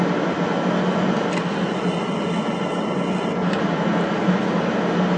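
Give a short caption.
Steady mechanical hum of a stationary electric regional train's air conditioning and auxiliary equipment, with a faint steady whine.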